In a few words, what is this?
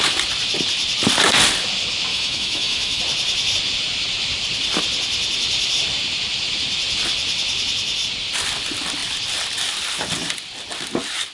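rustling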